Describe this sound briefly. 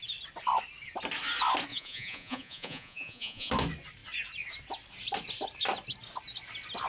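Newly hatched chicks peeping, many short high chirps overlapping, with a mother hen's lower clucks among them.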